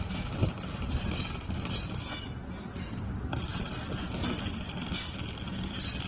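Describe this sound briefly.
Stick welding on a steel rickshaw wheel rim.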